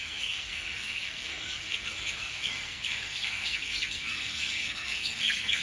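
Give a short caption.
Many birds chirping continuously in a dense chorus of short high calls, with a few louder bursts of calls now and then.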